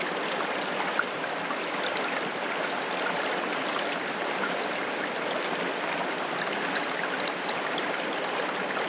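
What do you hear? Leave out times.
Small mountain creek trickling and gurgling over rocks in tiny waterfalls: a steady, even rush of water with faint little ticks scattered through it.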